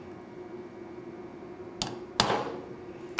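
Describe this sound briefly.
A hammer tapping a steel punch against a gearbox drive shaft: about five sharp metallic strikes, each with a short ring, spaced unevenly. The strikes are punch-marking the shaft where new roll-pin holes will be drilled.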